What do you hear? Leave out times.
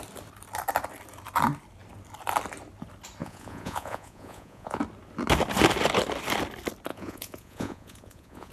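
Pretzel sticks being bitten, crunched and chewed in a hurry, mouthful after mouthful, as an irregular run of dry crunches.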